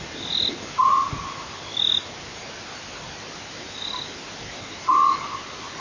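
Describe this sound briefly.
Night-time animal calls.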